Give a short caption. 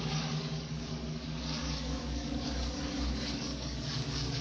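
A motor vehicle engine running loudly with its pitch shifting.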